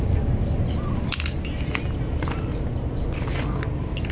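Outdoor ambience with scattered short high bird chirps and a few brief crunching clicks over a low steady background hum.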